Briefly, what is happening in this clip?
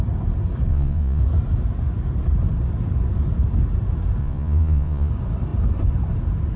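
Car driving, heard from inside the cabin.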